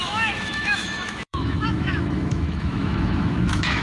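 Open-air sound at a football match: scattered distant calls and chatter from players and spectators. About one and a half seconds in, the sound cuts out briefly and comes back as a steady low rumble with only faint voices over it.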